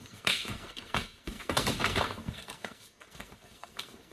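Nylon sleeping bag rustling and bumping as a person settles down onto the floor of an inflatable boat, with close handling noise. Loudest in the middle, dying down near the end.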